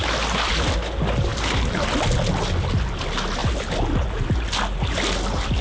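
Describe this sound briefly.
Water lapping and splashing at the foot of a concrete seawall, with a few short, sharper splashes and a low steady rumble underneath.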